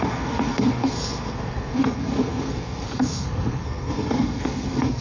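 Sewer inspection camera being pulled back through the line: irregular sharp clicks and knocks from its push cable and camera gear, about one a second, the loudest about a second in, over a low steady noise.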